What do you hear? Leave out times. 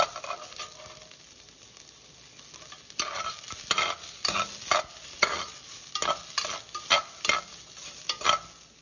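Carrot sticks frying in a little olive oil in a frying pan, stirred with a metal spoon that scrapes across the pan in quick repeated strokes.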